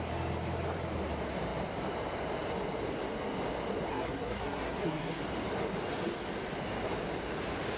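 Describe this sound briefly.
Freight train container wagons rolling past at a steady pace: continuous noise of steel wheels running on the rails.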